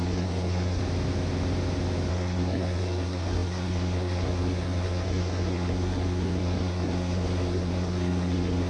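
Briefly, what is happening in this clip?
Piper Warrior II's four-cylinder Lycoming engine and propeller running at a steady in-flight drone, heard from inside the cabin.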